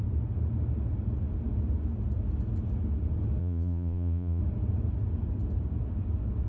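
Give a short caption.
Steady low rumble of a moving car heard from inside the cabin: road and engine noise while driving.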